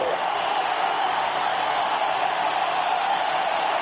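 Stadium crowd noise from a televised football game: a steady, even din with no single event standing out. The tail of a commentator's voice is heard at the very start.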